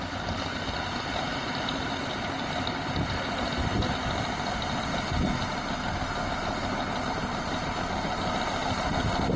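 Caterpillar D6N bulldozer's diesel engine running steadily at a distance while the dozer pushes gravel, with a few brief knocks.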